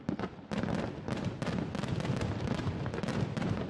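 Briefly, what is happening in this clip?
Fireworks display.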